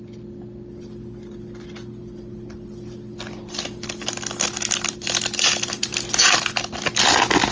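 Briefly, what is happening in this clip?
The foil wrapper of a 2021 Panini Prizm baseball card pack is torn open and crinkled.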